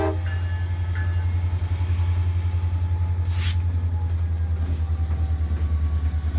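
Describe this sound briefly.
Diesel freight locomotive horns sounding multi-note chords in several long and short blasts.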